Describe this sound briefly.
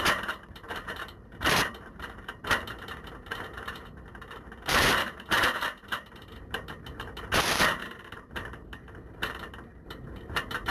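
A camera rattling and knocking about in a bicycle's front basket as the bike rides along the road, with several loud clattering jolts where the basket is shaken hardest.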